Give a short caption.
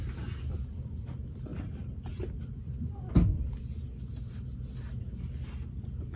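Black Dr. Martens 1460 nappa leather boots being pulled off by hand: faint leather and sock rubbing over a steady low hum.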